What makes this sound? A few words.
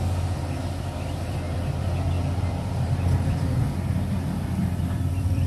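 excavator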